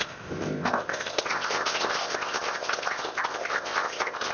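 Audience applauding, the clapping swelling and growing denser about a second in.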